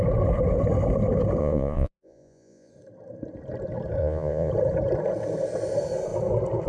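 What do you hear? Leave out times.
Underwater audio on a scuba dive.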